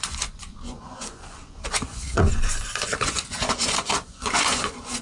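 Polymer banknotes and a clear plastic envelope being handled, giving irregular crinkles, rustles and small clicks, with one dull thump about two seconds in.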